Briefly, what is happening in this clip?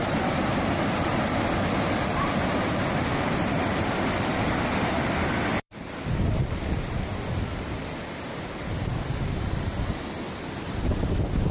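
Steady rushing of a forest waterfall and the rocky stream below it, broken by three very short gaps of silence.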